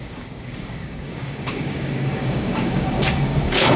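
Footsteps approaching a glass entrance door, then one loud clack as the door is opened just before the end, over a low hum that grows louder.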